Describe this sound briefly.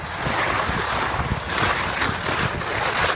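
Skis scraping and hissing over icy, hard-packed snow, swelling and fading with each turn, over wind buffeting the phone's microphone.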